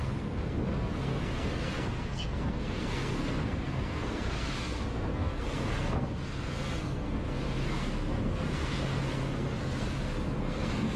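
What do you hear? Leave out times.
A center-console boat running fast on three outboard motors: a steady low engine drone under the rush of water and spray, with gusty wind buffeting the microphone throughout.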